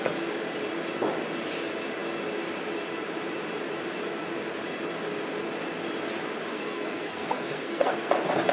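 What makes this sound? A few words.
hum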